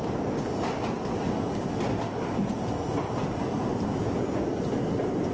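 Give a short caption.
New York City subway train running through a tunnel, heard from inside the car: a loud, steady rumble of wheels on rail with scattered sharp clicks as the wheels pass over rail joints.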